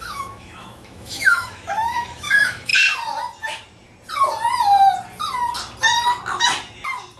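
Maltese dogs whining and yelping in a string of short high cries that rise and fall in pitch, with a short pause about halfway: begging to be let out for a walk.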